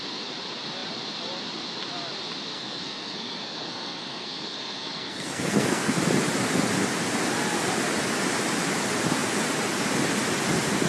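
Fish Creek's waterfall and whitewater rapids in high flood flow, a steady rush of water. About five seconds in it turns louder and brighter, heard from close above the torrent.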